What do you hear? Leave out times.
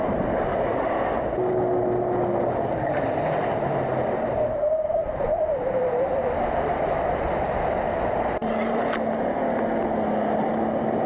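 Off-road 4x4 engines running under load while tyres churn through deep mud and water, with splashing.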